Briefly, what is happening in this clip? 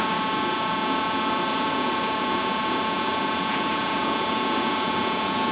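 Worm screen centrifuge running at speed, driven by an electric motor through a set of V-belts: a steady machine hum with a high whine made of several steady tones. It is on its test run after its worn rear main bearing locating diameter was sleeved and re-machined.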